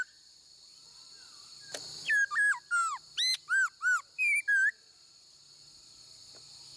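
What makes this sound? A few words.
laughingthrush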